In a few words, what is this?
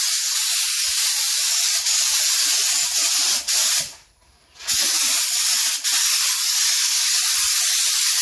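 spray gun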